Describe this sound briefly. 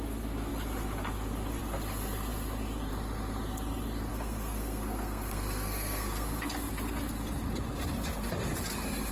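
Backhoe loader's diesel engine running steadily while its arm digs and dumps soil.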